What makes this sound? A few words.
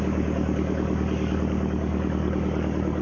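boat engine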